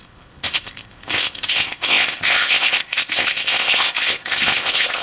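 Plastic wrapper crinkling and tearing as it is peeled off a 5 Surprise toy ball. A dense run of crackles begins under half a second in.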